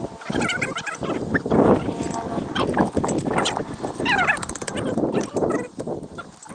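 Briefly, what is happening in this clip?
Hand ratchet wrench tightening the flange nuts on a fire hydrant extension.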